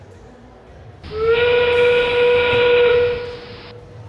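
A whistle-like field sound cue from the arena's loudspeakers: one loud held note with overtones. It slides up slightly at the start, lasts about two and a half seconds, then cuts off abruptly.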